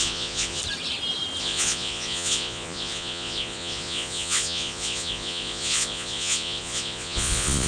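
Birds chirping outdoors with short crisp snaps as green onions are cut by hand. About seven and a half seconds in, a much louder bubbling sizzle takes over: peeled potatoes frying in hot oil in a pan.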